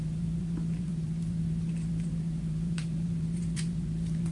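A few faint, sharp clicks of a smartphone's microSD card tray being handled and pushed back into its slot, over a steady low hum.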